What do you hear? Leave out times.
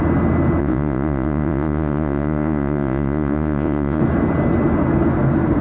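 Steady engine and airflow noise of a jet airliner in flight, heard inside the passenger cabin, with a faint steady high tone over it.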